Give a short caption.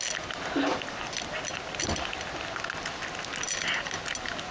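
A ragdoll cat eating dry kibble, crunching it noisily: a run of irregular crisp crunches and clicks.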